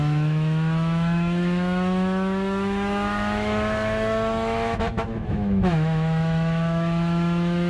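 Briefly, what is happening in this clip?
Honda CR-V four-cylinder engine pulled hard at high revs, loud with no catalytic converter in the exhaust.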